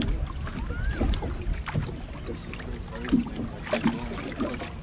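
Wind buffeting the microphone on a drifting bass boat, with small waves slapping and knocking irregularly against the hull.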